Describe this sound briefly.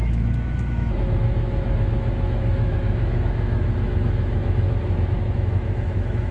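Tractor engine hum from inside the cab while driving.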